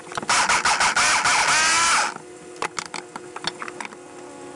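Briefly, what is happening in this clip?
Ninja food processor chopping cauliflower florets into rice: its motor is pulsed several times in quick succession.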